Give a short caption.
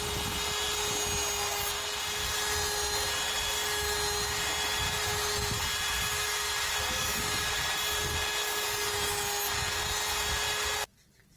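Sanding on a plastic scale-model car body.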